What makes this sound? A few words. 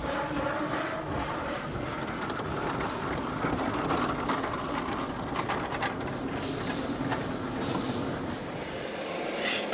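steam locomotive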